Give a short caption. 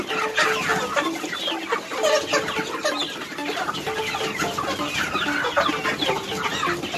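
A large flock of young chickens cheeping and clucking continuously, many short overlapping calls, with a few sharp knocks among them.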